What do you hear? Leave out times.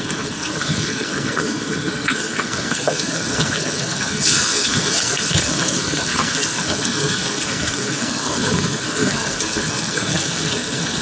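Pork belly chunks sizzling in hot oil in a wok with onion and garlic.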